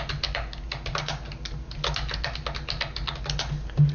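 Computer keyboard typing: faint, irregular runs of key clicks as a password is typed in twice, over a faint steady low hum.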